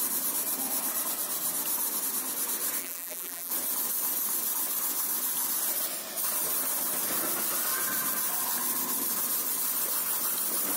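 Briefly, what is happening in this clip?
Pencil shading on paper.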